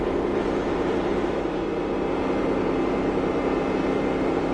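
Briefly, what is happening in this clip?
A crane's diesel engine running steadily under load while it holds the locomotive body on its slings.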